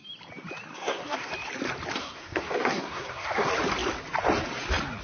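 Footsteps and the swish of rubber chest waders as a person walks through grass, in a run of irregular rustles.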